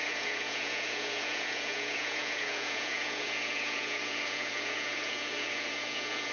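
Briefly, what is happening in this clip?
Inground pool pump motor running steadily, a constant hum and whine with the air purged from the lines.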